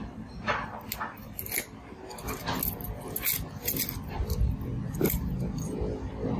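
Light, irregular clicks and taps from the battered midframe of a Samsung Galaxy Note 9 being handled and turned over by hand, with a soft rub of fingers between them.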